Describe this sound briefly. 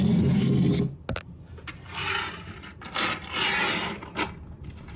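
Hands sliding and rubbing things across a shelf: a run of irregular scraping and rubbing noises.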